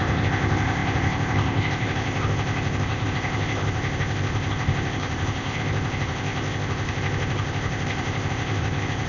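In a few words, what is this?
engine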